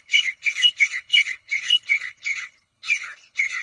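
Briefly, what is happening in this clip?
Grey francolins calling.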